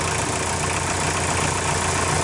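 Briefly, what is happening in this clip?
1977 VW Rabbit four-cylinder engine idling while it warms up from a cold start.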